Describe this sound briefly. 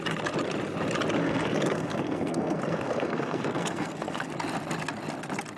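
Plastic wheels of a child's pedal tractor rolling over a gravel path.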